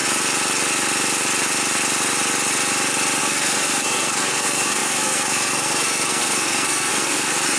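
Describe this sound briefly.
Small engine running steadily at one constant speed, a loud even drone with a fast firing rhythm.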